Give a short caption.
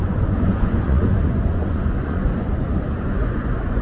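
City street ambience: a steady, even rumble of road traffic going by, with no single sharp event standing out.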